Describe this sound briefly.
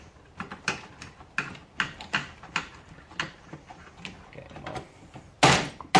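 Hammer blows on a CRT TV circuit board, knocking a chip off.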